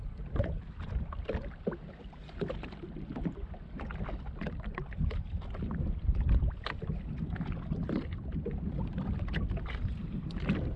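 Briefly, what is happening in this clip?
Wind buffeting the microphone over small waves slapping and knocking irregularly against the hull of a Sea-Doo jetski drifting on the sea.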